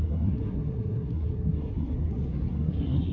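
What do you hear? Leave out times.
Steady low rumble of engine and tyre noise inside the cabin of a car driving on a paved road.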